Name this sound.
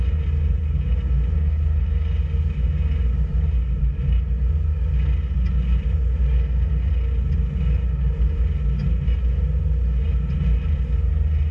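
boat engine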